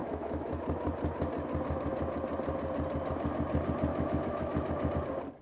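Domestic sewing machine running at a fast, steady speed for free-motion quilting: a rapid, even patter of stitches over a motor hum. It stops abruptly shortly before the end.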